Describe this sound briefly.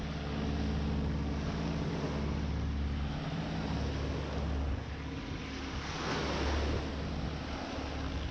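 Surf washing onto the beach in repeated swells.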